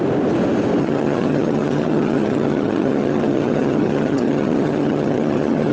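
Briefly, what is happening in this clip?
Steady, loud cabin noise inside a Boeing 737 on approach: the rush of airflow and the jet engines at reduced thrust, heard from a window seat over the wing.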